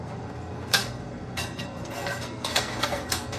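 Metal clinks and light rattling of an electric stove's coil burners and drip pans being handled and fitted back into the stovetop: one sharp clink about half a second in, then a run of clicks near the end, over a steady low hum.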